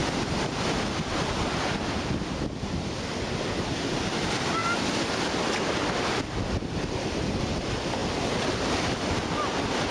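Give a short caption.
Sea surf washing in steadily, with wind buffeting the microphone.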